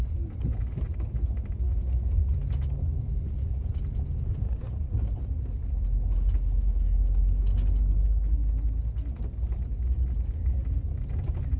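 Coach's diesel engine and running gear heard from inside the cab as a steady low rumble, swelling for a few seconds midway, with scattered light ticks over it.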